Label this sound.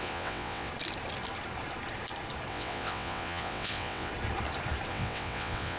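handling clicks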